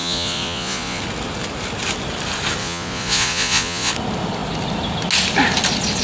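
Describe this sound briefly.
Dry twigs and brush crackling and snapping as they are handled and pressed into place by hand.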